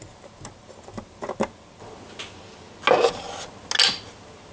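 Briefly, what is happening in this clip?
Small plastic toy kitchen pieces clicking and clattering as they are handled and set down.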